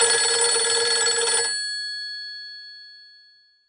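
Old-style telephone bell ringing: a rattling ring of about a second and a half that stops abruptly, leaving the bells ringing on and fading away.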